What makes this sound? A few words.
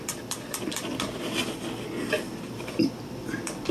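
plastic toy tool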